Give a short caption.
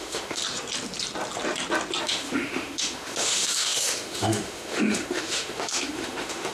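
Close-up eating sounds of rice and chicken curry eaten by hand: wet chewing and lip smacks in an irregular run of sharp clicks, with a few louder smacks or slurps.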